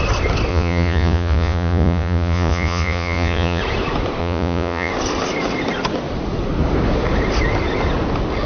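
Ocean surf washing over a rock ledge, with wind buffeting the microphone: a steady, loud roar.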